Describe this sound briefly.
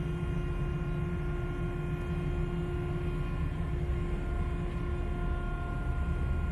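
Electro-hydraulic power pack of a rescue boat davit running steadily under load, a low rumble with a constant hum, while the davit arm swings out over the ship's side.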